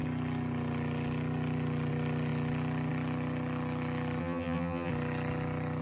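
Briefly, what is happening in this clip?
Mega mud truck's engine held at steady revs while its giant tires spin in deep mud: the truck is stuck in the pit, digging in without moving forward.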